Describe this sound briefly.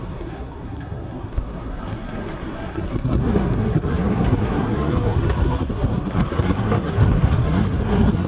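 Street traffic and wind on the microphone during a ride on an e-bike.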